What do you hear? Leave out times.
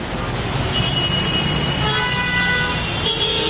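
Jammed road traffic: a steady rumble of engines with car horns honking on and off.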